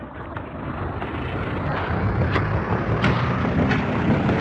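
Intro soundtrack fading in: a low rumbling drone with hiss and a few sharp crackles scattered through it.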